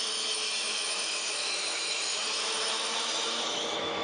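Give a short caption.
KTX high-speed train cars rolling slowly past along a station platform.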